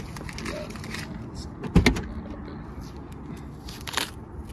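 Two sharp knocks about two seconds apart, the first the louder, over a low steady background rumble.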